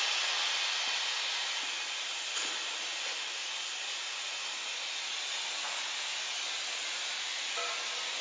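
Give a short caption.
Vacuum tube lifter drawing air through its suction head in a loud steady hiss.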